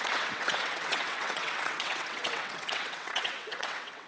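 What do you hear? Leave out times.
Audience applauding.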